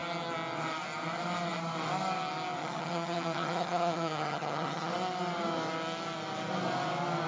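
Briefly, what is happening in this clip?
Several two-stroke 125 cc underbone racing motorcycles at full racing revs, their overlapping engine notes rising and falling in pitch as the riders shut off and open the throttle through the corners.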